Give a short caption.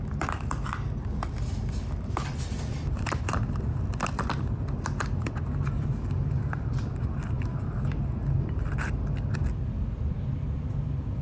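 Pink paperboard pie-style sleeve torn open along its perforated pull tab.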